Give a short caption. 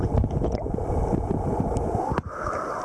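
River water running over shallow rapids, with wind rumbling on the microphone.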